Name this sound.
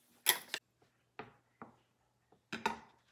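kitchen knife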